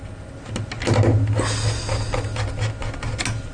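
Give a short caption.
Small screwdriver turning screws into a PC Engines APU2 board and its metal case: irregular small clicks and ticks with low knocks of the unit against the bench.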